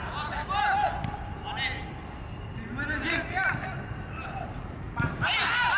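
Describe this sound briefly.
A football being kicked on a grass pitch: a few sharp thuds.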